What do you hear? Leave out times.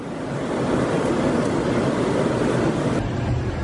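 Steady rumbling drone of a jet airliner's cabin in flight, the noise of engines and airflow.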